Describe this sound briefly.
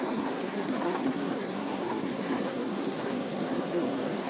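A small river flowing, its water splashing steadily around snags in the current.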